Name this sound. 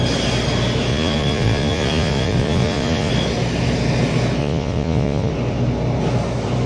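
table saw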